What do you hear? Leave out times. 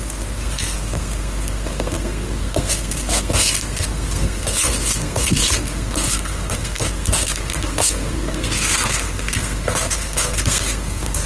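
Hands handling a paper journal page and craft supplies on a tabletop: irregular paper rustles, taps and clicks.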